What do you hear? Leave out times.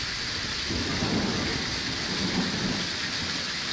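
Heavy rain pouring down in a severe thunderstorm.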